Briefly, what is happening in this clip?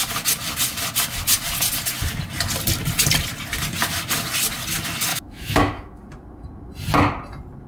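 Water running into a steel bowl of lemons in a stainless-steel sink.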